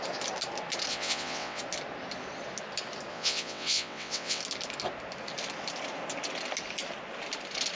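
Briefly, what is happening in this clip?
Metal climbing carabiners and quickdraws clinking and clicking irregularly as they are handled and clipped onto a harness.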